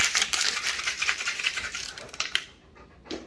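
An empty plastic water bottle crinkling as it is squeezed and shaken in a hand: a rapid, dense crackle for about three seconds that then stops.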